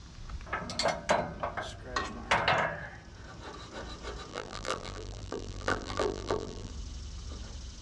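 A hand tool scraping paint off the steel of a sawmill bracket, down to bare metal for welding. It goes in irregular scraping strokes, with a busy run from about a half to three seconds in and another short run around five and a half to six and a half seconds in.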